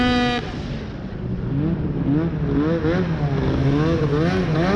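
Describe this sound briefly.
Arctic Cat CFR 1000 snowmobile's two-stroke twin with a loud aftermarket GGB exhaust can, revving up and down in quick blips.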